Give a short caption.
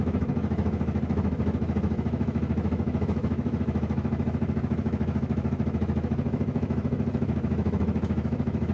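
Front-loading washing machines on their final high-speed spin.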